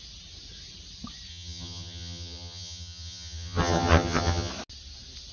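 Mountain bike landing a dirt jump about three and a half seconds in: about a second of tyres hitting and rolling over packed dirt, the loudest sound, over quiet forest ambience with a faint bird call.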